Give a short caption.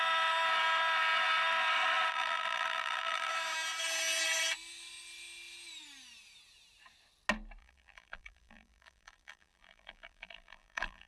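Angle grinder with a cut-off disc cutting through the rusted sheet steel of a VW bus's lower rear quarter panel.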